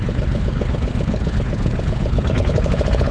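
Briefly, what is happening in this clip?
An engine running steadily at idle, with a couple of sharp clicks over it.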